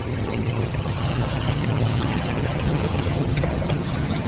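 Water splashing and sloshing against a boat's hull as a hooked shark rolls at the surface alongside.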